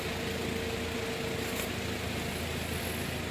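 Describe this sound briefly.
Steady low mechanical hum of the shop, with small clicks of wire being handled.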